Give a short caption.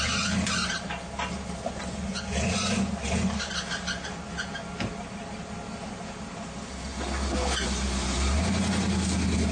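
Jeep Wrangler engine running at low revs as it crawls over rocks, swelling under throttle and easing off again.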